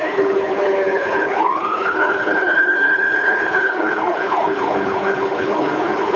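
Emergency vehicle siren wailing in two slow rising and falling sweeps, then switching to a fast yelp of short sweeps, about four a second.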